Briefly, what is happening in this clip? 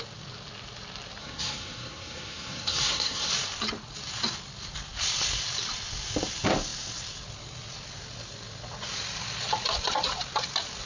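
Stir-fry sizzling in a wok, with a metal spatula scraping and knocking against the pan as the food is tossed.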